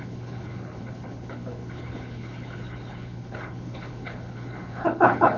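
Steady low hum with faint scattered noise, like room tone from the film's playback. Near the end comes a short burst of a voice from the film's soundtrack.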